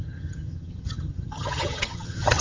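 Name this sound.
fish splashing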